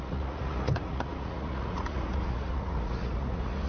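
Semi-truck diesel engine idling steadily, a low rumble, with a few faint clicks about one and two seconds in.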